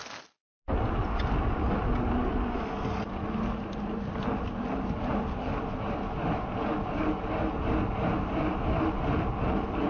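Bicycle ridden along a dirt trail: wind buffeting the microphone over the rolling of the tyres, a steady low rumbling noise that starts about half a second in after a brief break.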